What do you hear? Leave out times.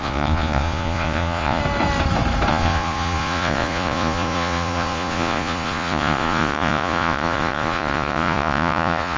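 Electric motor and propeller of a radio-controlled autogyro flying overhead: a buzzing whine whose pitch slowly drifts up and down as the throttle changes.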